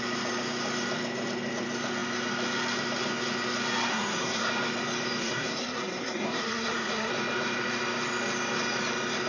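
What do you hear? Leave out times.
Wood-cutting bandsaw running steadily with its blade cutting a curve through a wooden board, chipping away the small pieces left by the relief cuts. A steady hum and cutting noise, with faint high whines gliding down in pitch.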